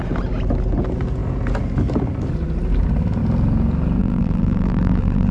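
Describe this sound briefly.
Suzuki 2.5 hp four-stroke single-cylinder outboard running as the kayak gets under way.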